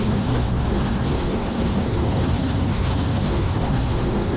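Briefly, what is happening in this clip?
Steady, high-pitched chorus of insects droning without a break, with a few faint ticks.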